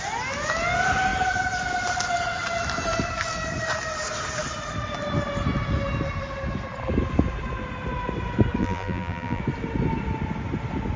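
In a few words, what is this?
siren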